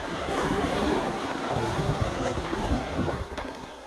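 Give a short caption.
Sea washing against a rocky shore, with wind buffeting the microphone in uneven gusts.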